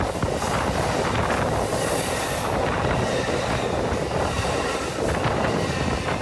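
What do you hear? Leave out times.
Amtrak double-deck passenger cars rolling past at arm's length: a loud, steady rumble of wheels on rail with clickety-clack from the rail joints.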